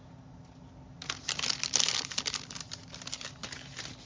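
Packaging wrapper crinkling and rustling as it is handled, starting about a second in and loudest in the middle.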